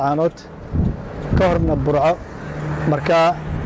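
A man speaking in short phrases over the low noise of a car on the road, with a single low thump about a second in.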